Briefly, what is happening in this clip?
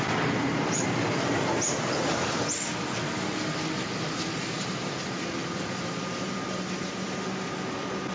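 Heritage Tait electric suburban train running past close by at speed.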